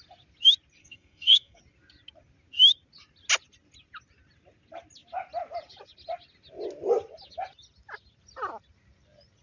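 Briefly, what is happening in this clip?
Grey francolins calling: scattered short, high chirps, several in quick pairs.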